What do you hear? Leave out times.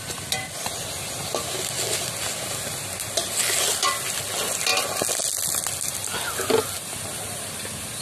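Banana-stem fritters sizzling in oil in a metal kadai, with a metal spatula clicking and scraping against the pan as they are turned.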